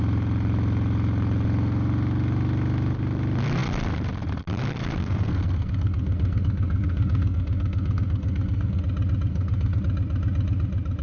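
Harley-Davidson Road Glide ST's Milwaukee-Eight V-twin running through a Two Brothers Racing 2-into-1 shorty exhaust, with a steady note at first. About three and a half seconds in comes a brief rush of noise, then a lower, evenly pulsing exhaust beat.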